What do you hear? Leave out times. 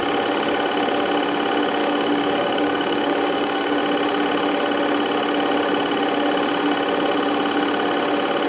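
Film projector running.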